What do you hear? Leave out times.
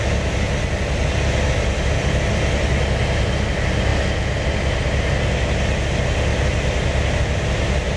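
Helicopter in flight, heard from inside the cabin: the rotor and turbine engine make a loud, steady low drone.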